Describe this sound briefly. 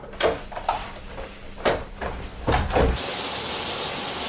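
A few faint knocks and clunks.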